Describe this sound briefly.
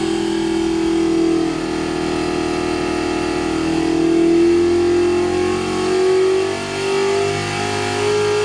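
A 540-cubic-inch big-block Chevrolet V8 with CID heads and a solid flat-tappet cam runs under load on an engine dynamometer.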